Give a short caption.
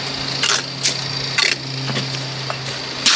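Brick trowel working London bricks and mortar: irregular sharp clinks and taps of steel on brick, mixed with scraping of mortar.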